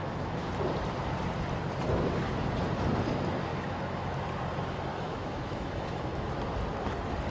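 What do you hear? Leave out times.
Steady low hum of a docked car ferry's engines under wind buffeting the microphone and the sound of waves at the quay.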